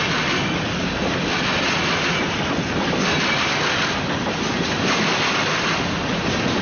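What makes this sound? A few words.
freight train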